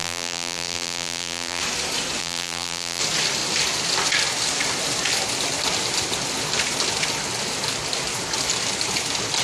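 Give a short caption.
Hailstorm.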